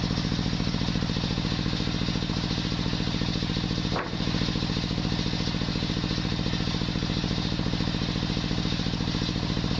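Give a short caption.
Stationary engine driving a belt-driven bench circular saw, the blade cutting lengthwise through a coconut-wood beam with a high whine.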